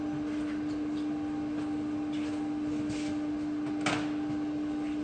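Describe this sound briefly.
A steady mid-pitched electrical hum, with a few light clicks scattered through it.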